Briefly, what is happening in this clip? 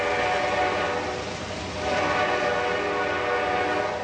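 Norfolk Southern GE Dash 9-40CW diesel freight locomotives passing close, the engine rumble building as they come by, with wheels clattering on the rails.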